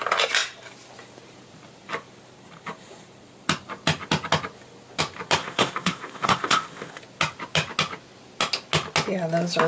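A quick, uneven run of light, sharp taps and clicks, two or three a second, as a clear acrylic stamp block and cardstock are handled on a craft table. A woman's voice begins near the end.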